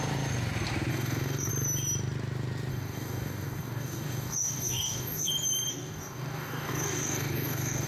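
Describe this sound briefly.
Road traffic passing close by.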